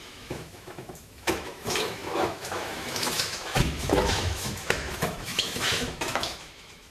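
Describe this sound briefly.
Cardboard packaging being handled: a grill's shipping box opened, with flaps and inserts scraping, rustling and knocking irregularly, and plastic-wrapped parts shifted inside.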